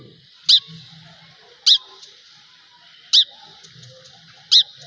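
A small animal chirping: sharp, loud, high chirps repeated every second or so, about five times, over a faint steady high hiss.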